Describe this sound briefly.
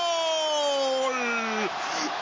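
A football commentator's drawn-out "gooool" goal cry in two long held breaths.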